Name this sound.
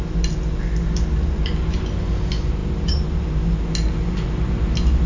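ticking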